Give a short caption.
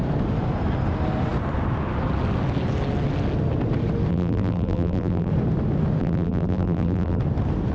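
In-car sound of a four-cylinder stock race car at racing speed: the engine note climbs and drops again several times over heavy wind and road noise on the microphone.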